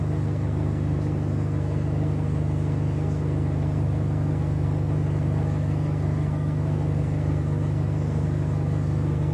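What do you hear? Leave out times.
Bus diesel engine running steadily, heard from inside the passenger saloon.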